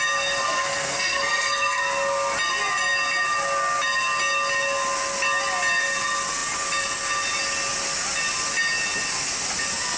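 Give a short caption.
Sierra Railway No. 28, a Baldwin steam locomotive, hissing steam steadily at close range, with a steady high tone running underneath.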